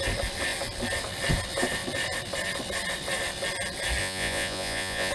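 Big-game trolling reel being wound in under load on a hooked bluefin tuna, its gears whirring and clicking in uneven spurts, over a steady hiss of wind and sea.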